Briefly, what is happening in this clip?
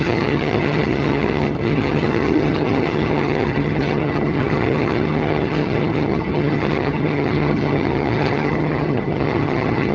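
ICF passenger coaches running at speed: a steady rumble of wheels on the rails with a clickety-clack over the rail joints.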